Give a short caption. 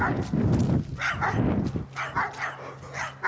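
A dog barking repeatedly in short, separate barks.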